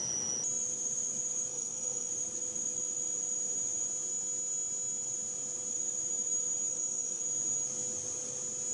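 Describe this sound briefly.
Aircraft engine running steadily in flight, a high-pitched whine over a rush of engine and air noise, as heard aboard an aircraft.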